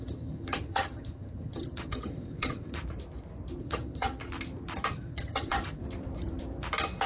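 Sharp metallic clicks and clinks from a wrench working a bolt on a steel motorcycle frame. They come a few at a time, irregularly, with short pauses between.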